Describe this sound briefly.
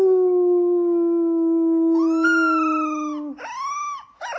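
A man and a puppy howling together: the man holds one long, steady low howl.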